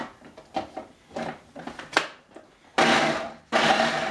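Plastic lid and bowl of a small food processor knocked and clicked into place, then the motor pulsed twice in short bursts about three seconds in, chopping raw cauliflower florets.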